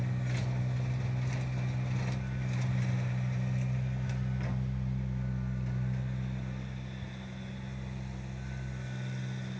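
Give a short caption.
Kubota BX subcompact tractor's three-cylinder diesel engine running steadily while driving a rear PTO rotary tiller through loose soil.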